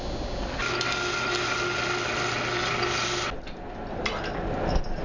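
MIG welding on aluminium, a steady buzzing hiss for about three seconds. After a cut it gives way to irregular clanking and ratcheting from a chain hoist and its hanging chains as an engine is lowered.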